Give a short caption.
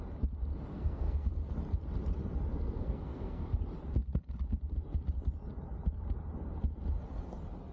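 Wind buffeting the microphone of a camera on a moving bicycle: a loud, steady low rumble mixed with road noise.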